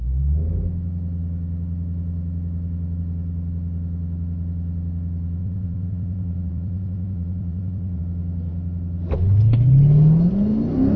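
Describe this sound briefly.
Lexus IS F's 5.0-litre 2UR-GSE V8 with a Borla cat-back exhaust, heard from inside the cabin.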